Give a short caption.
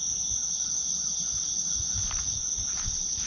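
Steady high-pitched chorus of crickets and other insects.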